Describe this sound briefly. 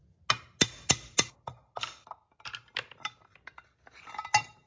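Hammer knocking on a steel tube.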